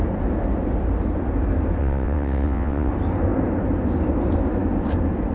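Jet engines of a heavy freighter aircraft, a steady low rumble.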